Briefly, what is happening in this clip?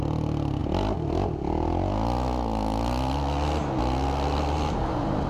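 Sport quad bike engine revving up and falling back repeatedly under hard riding, heard from the rider's helmet. Wind buffets the microphone, with scattered knocks and clatter.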